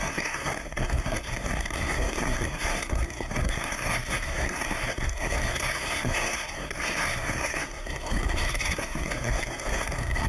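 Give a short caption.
Skis running through deep powder snow, heard from a camera mounted on the ski: a steady, loud rushing with heavy low rumble and wind buffeting the microphone.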